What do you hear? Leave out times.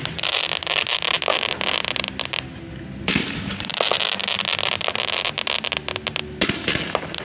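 Ground-level fireworks going off.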